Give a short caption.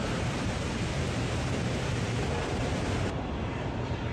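Steady ambient noise of a large airport terminal hall, an even airy rush with a low hum and faint distant voices.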